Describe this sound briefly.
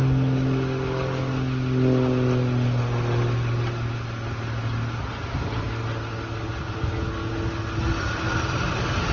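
Small single-engine propeller plane droning overhead, a steady engine note with higher tones sliding slowly in pitch.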